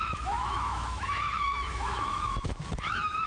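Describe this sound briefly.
High-pitched voices crying out again and again in short rising-and-falling calls, over the low steady hum of an early sound-film track.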